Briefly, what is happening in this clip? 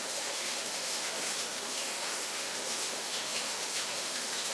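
Steady rain falling, a continuous hiss dotted with many small drop hits.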